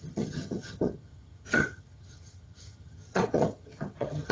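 Hand-sanding and handling a new wooden tote on an old wooden scrub plane. There are a few short rubbing strokes, a sharp wooden knock about two seconds in, and a quick run of short rubs and taps near the end.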